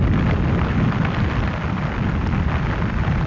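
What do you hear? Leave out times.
Steam locomotive working a train at a distance.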